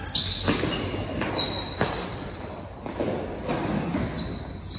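Real tennis rally: the hard ball struck by rackets and bouncing off the court's walls and floor, a series of sharp knocks echoing in the enclosed court. The loudest hit comes near the end.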